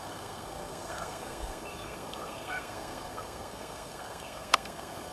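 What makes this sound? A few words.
ambience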